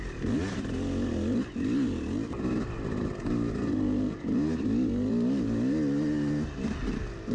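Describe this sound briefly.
Yamaha 250 two-stroke dirt bike engine being ridden on a trail, its revs rising and falling constantly with the throttle, with brief dips between blips.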